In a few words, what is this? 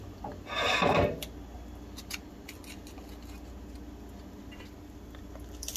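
potato chip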